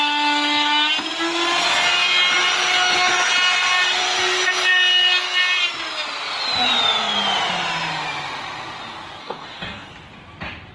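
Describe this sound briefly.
Electric router running at speed with a steady high whine, its pitch dipping briefly a few times.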